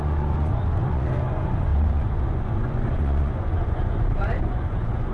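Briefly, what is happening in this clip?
Bus engine and road noise heard from inside the passenger cabin: a loud, continuous low rumble, with voices underneath.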